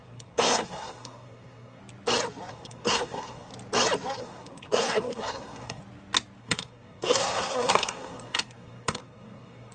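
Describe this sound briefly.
Converted paper shredder run in short pulses, its cutters chewing small failed 3D-printed plastic parts.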